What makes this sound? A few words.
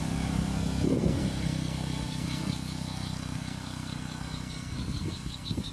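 vehicle engine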